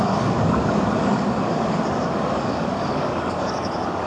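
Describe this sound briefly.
Electric tram running along its track: a steady rumble of wheels on rail with a low motor hum and a few sharp clicks.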